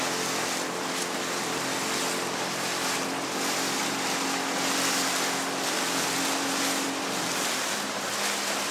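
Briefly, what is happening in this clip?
A small boat's motor running steadily under way.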